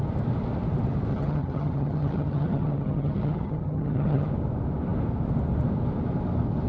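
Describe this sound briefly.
Steady low rumble of outdoor background noise.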